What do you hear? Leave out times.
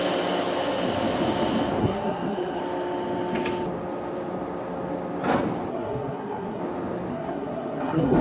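415 series electric train at a station: a steady equipment hum.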